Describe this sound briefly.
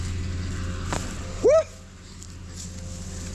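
A diesel machine idles steadily in the background while dry sticks and brush crackle underfoot.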